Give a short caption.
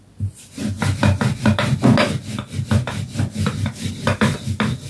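Wooden handled rolling pin rolling out dough on a floured worktop.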